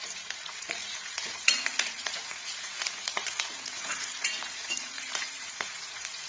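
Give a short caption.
Garlic, green chillies and curry leaves sizzling in hot oil in a cast-iron kadai, a steady hiss broken by scattered clicks and scrapes of a spatula stirring them.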